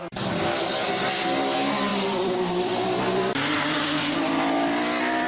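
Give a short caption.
Ford Escort Mk2 RS 2000 hillclimb race car at full throttle, its engine revving up hard and dropping in pitch at each gear change, over several passes cut one after another.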